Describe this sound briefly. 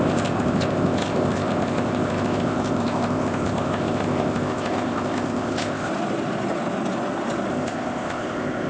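Tracked paddy combine harvester running steadily as it cuts rice, its engine and header reel making a dense, loud mechanical din.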